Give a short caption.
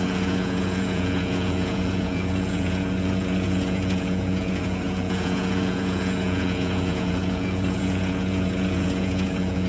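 John Deere tractor's diesel engine running steadily at working speed while mowing grass with a front-mounted mower. The engine drone shifts in pitch abruptly several times.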